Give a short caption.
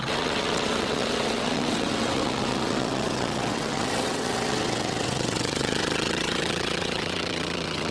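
Stella URS100 tracked rotary brush mower running at high revs with its blade engaged while it cuts through tall grass. Its 27 hp Honda iGXV800 V-twin engine runs steadily, and the sound changes abruptly a few times.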